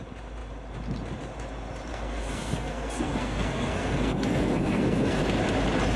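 Two Norfolk Southern SD40E diesel-electric locomotives running light and passing close by, their engines and wheels on the rails getting louder as they come alongside about three and a half seconds in.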